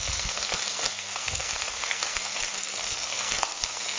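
Chicken pieces frying in hot olive oil in a frying pan: a steady sizzle with frequent sharp crackles and spitting, caused by water left on the chicken pieces.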